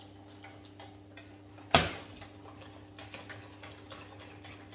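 A single sharp metal clank about two seconds in, with a short ring, as a small steel saucepan is set down on a glass hob. After it come light, irregular clicks of a wire whisk against the steel saucepan as the milk and egg mixture is stirred.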